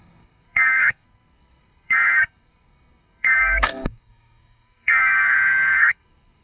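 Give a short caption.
Emergency Alert System SAME data bursts in groups of three.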